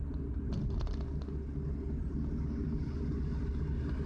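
Car engine and road noise heard from inside the cabin, a steady low rumble while cruising in fourth gear with the foot eased lightly off the accelerator. A few light clicks come about a second in.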